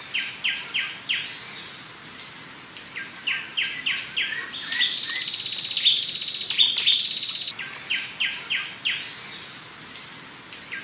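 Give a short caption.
Forest ambience with birds calling.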